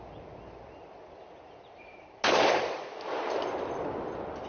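A single 9mm pistol shot about two and a half seconds in, its report echoing and dying away over a couple of seconds, with a faint metallic ring just after.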